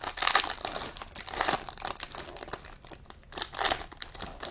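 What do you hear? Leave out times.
Foil wrapper of an Upper Deck hockey card pack crinkling and tearing as it is ripped open by hand: a run of irregular crackles.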